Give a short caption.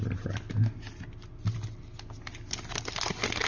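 A few light clicks and taps of cards being handled.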